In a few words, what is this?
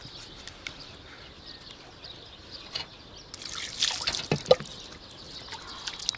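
pouring water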